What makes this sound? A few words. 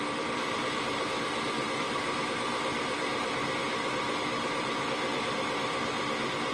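furnace inducer motor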